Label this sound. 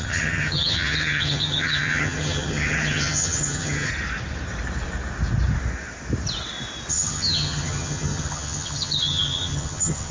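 birds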